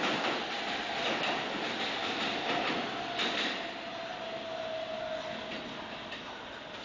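New York City subway train running out of a station, its wheels clattering over rail joints with a few sharp clicks. The noise slowly fades as the train draws away, with a faint steady whine partway through.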